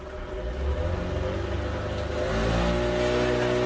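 A boat's outboard motor running, then revving up about two seconds in, its pitch rising slightly.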